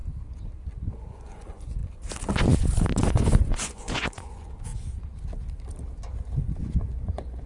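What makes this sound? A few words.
air blower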